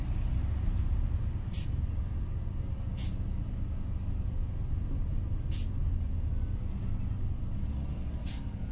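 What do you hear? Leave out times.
TCV Karat city bus engine running as the bus drives, heard from inside the cabin as a steady low drone with a hum; the engine sound is, in the uploader's words, extremely broken.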